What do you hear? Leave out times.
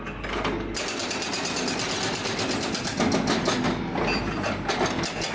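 A hydraulic breaker on a Caterpillar backhoe loader hammers rapidly into brick and concrete rubble, over the diesel engine running under load.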